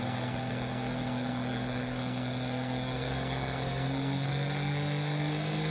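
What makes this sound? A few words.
diesel pickup engine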